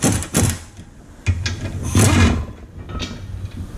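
Metal clanks and rattling of a socket on an extension worked against the nut and stud of a new lower ball joint, the nut being brought onto its threads. A quick run of sharp knocks at the start, a longer rattle around the middle, and one more knock later.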